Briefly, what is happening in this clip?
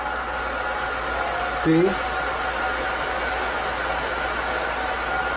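Cooling fans of a Supermicro SYS-2029BT-HNR four-node server and a Mellanox SN2010 Ethernet switch running steadily, an even rushing noise with a steady high whine over it, as the server nodes are powered on.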